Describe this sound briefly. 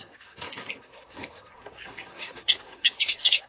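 Caged budgerigars and other small cage birds chirping in short, scattered calls.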